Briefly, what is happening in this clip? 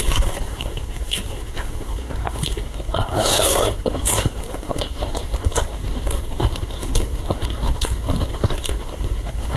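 Close-miked eating of spicy instant noodles in broth: steady wet chewing and mouth clicks, with several longer slurps of noodles.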